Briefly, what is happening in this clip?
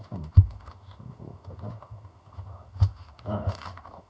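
Baseball card pack wrapper crinkling and tearing open, with packs and cards shuffled in the hands in a run of irregular clicks and crackles. A few dull knocks from the handling stand out.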